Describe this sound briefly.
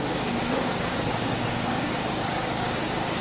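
Steady, loud hiss-like background noise in a mobile-phone recording, with no distinct events.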